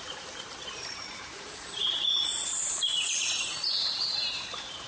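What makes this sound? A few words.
kingfisher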